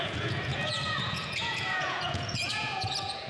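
Game sounds of a basketball court in a large gym: a basketball bouncing on the hardwood floor amid the general murmur of voices from players and crowd.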